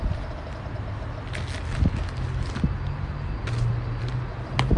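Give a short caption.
A steady low engine hum, with a few short knocks from handling on the stone quay.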